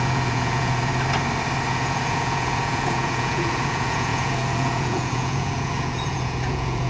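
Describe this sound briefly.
Diesel engine of a JCB 3DX backhoe loader running steadily while it works its bucket.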